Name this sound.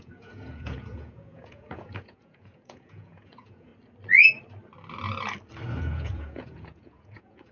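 chirp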